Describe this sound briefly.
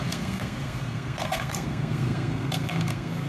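Plastic clicks and clacks of AA batteries being pressed into the battery compartment of a toy drone's remote controller, in a few short clusters over a steady low background hum.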